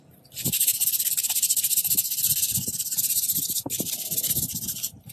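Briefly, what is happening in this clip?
Sandpaper rubbing over the edges of a painted popsicle-stick wooden blade.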